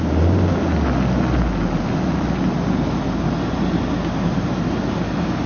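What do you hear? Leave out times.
Steady low rumble of a car engine idling.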